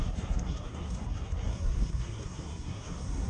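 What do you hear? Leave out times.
Mountain bike descending a muddy dirt trail at speed: wind buffeting the camera microphone over a low rumble of tyres on dirt, with the bike rattling over bumps.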